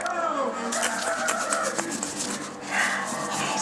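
A baby vocalizing: soft pitched coos and squeaks, the first gliding down in pitch, with a louder sound about three seconds in and a few light clicks of the camera being handled.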